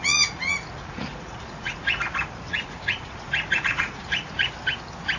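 Noisy miners calling: two arched, ringing notes about half a second in, then a quick series of short, sharp rising chips, about three a second, from about two seconds in.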